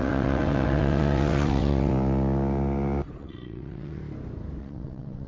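Bajaj Pulsar NS160's single-cylinder engine through an aftermarket SC Project exhaust, a very loud, steady exhaust note that cuts off abruptly about two and a half seconds in. It gives way to quieter engine and road noise of the bike being ridden.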